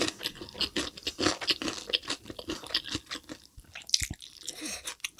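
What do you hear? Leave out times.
Close-miked chewing and crunching of yangnyeom (sweet-spicy sauced) fried chicken as meat is bitten off a drumstick, a dense run of quick crackly mouth sounds.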